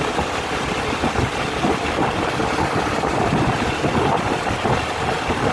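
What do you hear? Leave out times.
Steady rush of wind on the microphone and road noise from a vehicle riding along a street, with uneven buffeting throughout.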